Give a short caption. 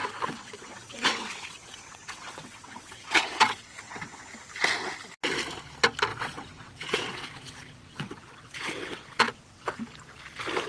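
Muddy ditch water being bailed out with a plastic bucket.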